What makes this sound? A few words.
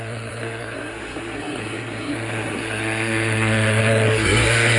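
paramotor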